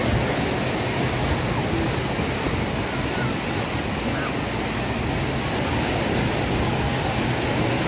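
Steady beach ambience: an even wash of surf and wind, with faint scattered voices of people in the distance.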